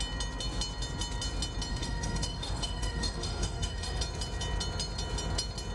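A grade-crossing bell rings in rapid, even strokes over the low steady drone of two EMD GP38-2 diesel locomotives, which have non-turbocharged 16-cylinder EMD 645 engines, moving slowly through the crossing.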